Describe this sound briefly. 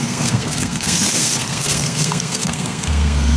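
Pieces of green adhesive tape crinkling and rustling in a baby's hands in irregular bursts, over a steady low background hum.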